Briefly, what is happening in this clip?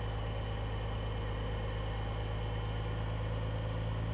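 Caterpillar C15 diesel engine of a Peterbilt 379 truck running steadily, with a faint high whine that wavers slightly in pitch above the engine sound.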